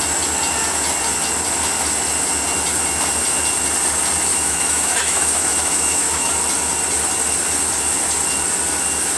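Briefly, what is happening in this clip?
Freight train's covered hopper cars rolling past on steel wheels.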